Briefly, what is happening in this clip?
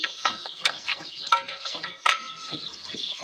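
Cow being milked by hand: milk streams squirting into a steel bucket of frothy milk in a quick, even rhythm of squeezes. Birds chirp and call steadily in the background.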